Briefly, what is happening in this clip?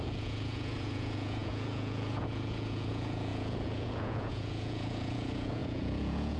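2008 Yamaha Raptor 700 ATV's single-cylinder four-stroke engine running steadily on the move.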